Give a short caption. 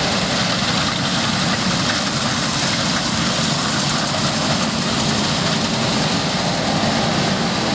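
New Holland CR9.90 combine harvester working in standing wheat: its engine and threshing machinery run steadily as one dense, continuous drone.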